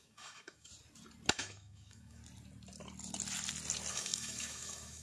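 A machete strikes a dry, mature coconut once, a single sharp knock about one and a half seconds in. Then the coconut water pours out of the split nut and splashes onto the ground.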